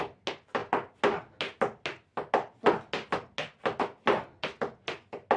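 Argentine zapateo footwork: boot heels and soles striking and scraping the floor in a fast, steady rhythm of about five strikes a second.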